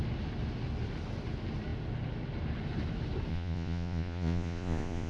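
Steady low rumble of a moving vehicle, heard from inside it, with wind buffeting the microphone.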